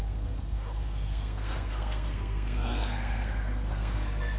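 Steady low outdoor rumble with no distinct events, and a faint brief rise in higher noise about three seconds in.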